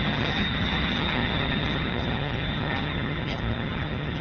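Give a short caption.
A Boeing 747 Shuttle Carrier Aircraft, carrying Space Shuttle Endeavour, flying low overhead on its four jet engines.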